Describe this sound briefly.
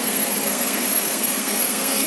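Hydraulic excavator's diesel engine running steadily at working revs, its pitch shifting a little a few times as the hydraulics take load.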